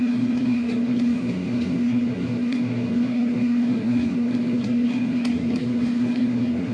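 A steady machine hum with a constant low tone, like an electric motor running, with a few faint light ticks.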